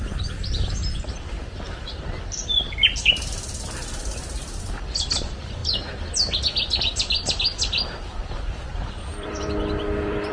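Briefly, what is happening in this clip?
Small birds chirping at dawn.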